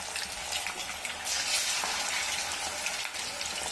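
Rice-flour-battered chicken deep-frying in hot oil, just added to the pan: a steady sizzling hiss full of fine crackles, briefly louder about one and a half seconds in.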